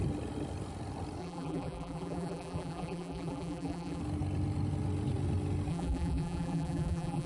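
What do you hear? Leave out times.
1953 Farmall Super H tractor's four-cylinder engine running steadily as the tractor is driven.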